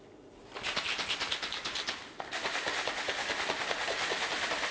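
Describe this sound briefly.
Shaker bottle with protein-gainer powder and water being shaken hard, giving a fast rattle of knocks.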